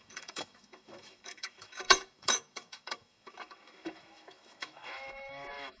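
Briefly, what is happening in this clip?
Metal latch rattling and knocking against an old wooden door.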